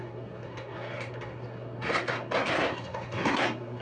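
Small hand tools clattering and rattling as they are rummaged through to pick out a screwdriver, in a run of noisy bursts starting about halfway through.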